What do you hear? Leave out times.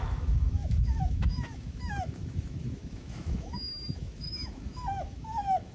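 A dog whimpering in a series of short high whines, some falling and some rising in pitch, with a low rumble underneath.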